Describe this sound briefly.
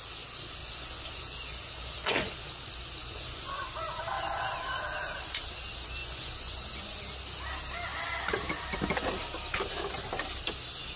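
Steady high chirring of crickets, with sharp knocks now and then and a rooster crowing a few times.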